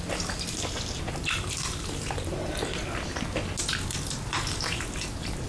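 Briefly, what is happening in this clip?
Two people chewing and biting fried chicken wings close to the microphone: quiet wet mouth sounds with many small sharp crunches and clicks scattered throughout.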